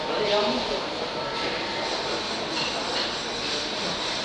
Tool Store, Szczecin, Poland
Inside the tool store.